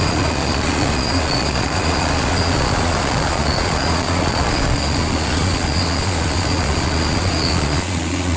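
Crickets chirping steadily over a steady low hum, a night-time ambience; the chirping stops about eight seconds in.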